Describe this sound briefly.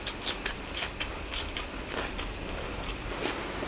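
Close-miked eating sounds of a person eating chicken biryani by hand: chewing, with many small wet mouth clicks and smacks scattered throughout.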